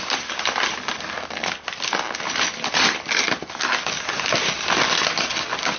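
A brown paper jiffy bag (padded mailing envelope) being torn open and crumpled by hand: an irregular run of crinkling and ripping paper.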